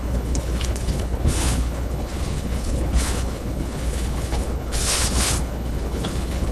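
Hands mixing and kneading crumbly flour-and-lard tortilla dough: irregular rubbing and squishing as the mix is gathered and pressed together, with a low steady hum underneath.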